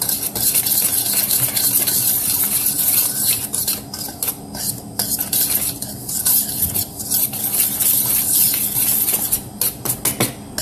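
Wire whisk stirring a dry millet-flour mix in a stainless steel bowl: a continuous scratchy swishing with quick clicks of the wires against the metal. The dry ingredients are being blended and the lumps broken up.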